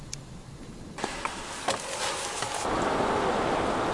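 Car road noise: a low rumble that builds into a steady rushing hiss in the second half, with a few light clicks in between.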